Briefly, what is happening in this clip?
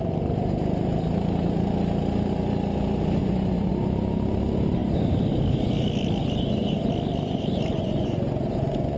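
Rental go-kart at racing speed, heard from the driver's seat, its motor note rising and falling as it slows for and powers out of the corners.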